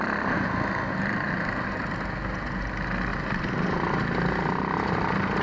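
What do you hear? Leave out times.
Minibike's small engine running steadily under throttle while riding, with the noise of the ride over the microphone. Its level rises and falls a little as the bike slows and speeds up through the course.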